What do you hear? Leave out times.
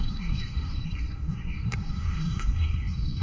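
Small birds chirping repeatedly over a steady low rumble.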